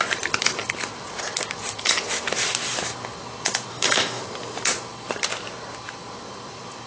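Clear plastic protective sleeve crinkling and crackling as it is slid off a new portable media player, with several sharp plastic clicks; the handling stops about five seconds in, leaving quiet room tone.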